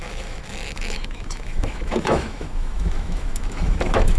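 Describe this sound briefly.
Car door handle and latch being worked: a series of sharp clicks and knocks as the handle is pulled and the door is opened.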